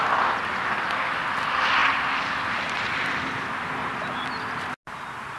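Steady rushing background noise that swells twice in the first half and cuts out for an instant near the end.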